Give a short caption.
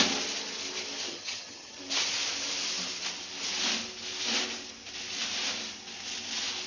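1980s Royal Doulton Ashton toilet flushing a bowl heaped with toilet paper.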